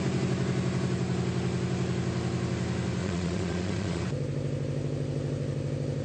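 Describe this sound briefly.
2004 Subaru STi's turbocharged flat-four with a 3-inch turbo-back exhaust, idling at its raised cold idle just after starting from months of storage.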